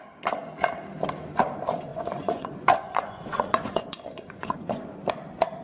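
Duck pieces tossed in a stainless steel mixing bowl: a quick, uneven run of knocks and thuds, about three a second, as the meat drops back against the bowl, each knock followed by a short metallic ring from the bowl.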